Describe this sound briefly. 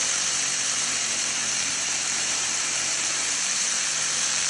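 Jigsaw running and cutting through a wooden board as it saws out a rectangular latch hole, a steady buzz from the reciprocating blade.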